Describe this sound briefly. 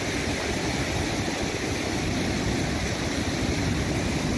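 Muddy floodwater rushing steadily over the edge of a flooded road in a broad cascade, a continuous, even roar of water.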